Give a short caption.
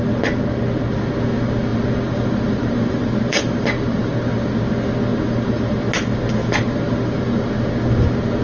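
TIG welding arc from an Eastwood TIG 200 struck in short blasts at 110 amps to speed-tack thin stainless steel sheet.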